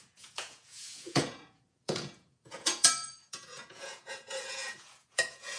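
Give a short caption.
Glass lid and metal spatula clanking and scraping against a cast-iron skillet as a pita is lifted and turned over.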